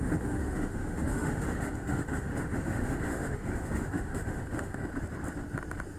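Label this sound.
motorcycle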